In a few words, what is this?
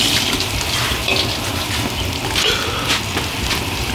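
pig intestines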